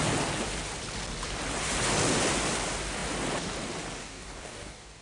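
Ocean surf: waves washing in as a steady rush, swelling about two seconds in, then fading out.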